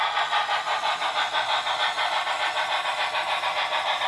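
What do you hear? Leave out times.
Sound-equipped model of a D&RGW L-131 2-8-8-2 steam locomotive chuffing as it pulls away with a passenger train.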